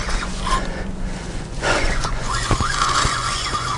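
A man breathing hard and gasping as he strains against a large striped bass on a tight-drag spinning rod, with the spinning reel being cranked.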